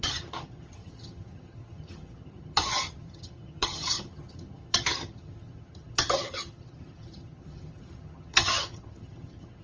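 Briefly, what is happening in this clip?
Spatula knocking and scraping against a nonstick wok while tossing a rice vermicelli stir-fry.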